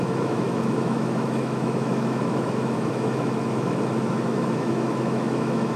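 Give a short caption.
Steady cockpit drone of a Beechcraft King Air B200 in flight: its twin Pratt & Whitney PT6A turboprops and propellers give a constant low hum over an even rush of air and engine noise.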